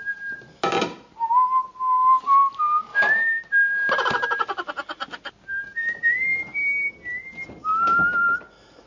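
A person whistling a slow tune in held, stepped notes, with knocks and clatter of kitchenware being handled, including a quick rattle about four seconds in.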